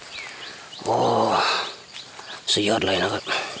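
A low-pitched human voice in two short utterances, about a second in and again near three seconds. Faint short high chirps of small birds are heard in the background.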